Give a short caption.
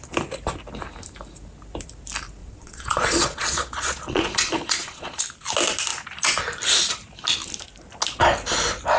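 A person chewing and biting spicy chicken lollipops with gravy and rice, making many short, sharp mouth clicks in clusters throughout.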